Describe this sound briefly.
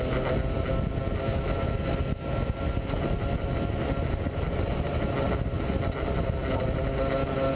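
RC model airplane's motor and propeller running steadily, heard from a camera mounted on the plane, with a rushing airflow noise.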